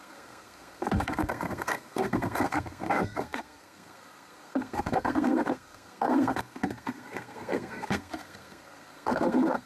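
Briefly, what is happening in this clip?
A chimpanzee's stick tool scraping and knocking against the camera close to the microphone, in about five bursts of rapid scratches and taps with short pauses between.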